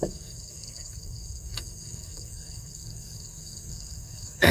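Steady high-pitched chorus of insects in summer grass, a continuous buzz with a faster pulsing chirp beneath it. A brief loud sound cuts in near the end.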